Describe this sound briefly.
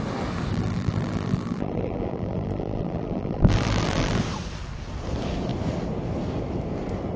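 Burning oil flaring up out of a wok after water hits the hot oil: a loud, continuous rushing roar of fire with spattering.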